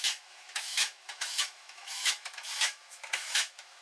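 Cordless drill driving screws into a pickup's tailgate inner plate, in short repeated bursts about one every two-thirds of a second.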